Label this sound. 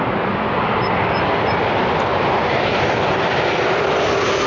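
airliner jet engines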